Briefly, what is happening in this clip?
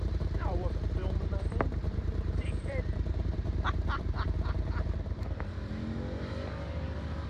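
1974 Kawasaki H1 500cc two-stroke triple running close by.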